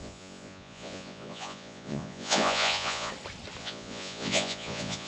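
Water splashing and sloshing at the side of a boat as a large catfish held in the water is released and kicks away. Quiet at first, the splashing starts about halfway through.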